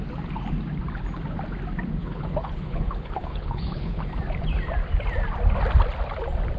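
Creek water splashing and trickling over a low rumble, with the splashing busier and louder about four and a half to six and a half seconds in.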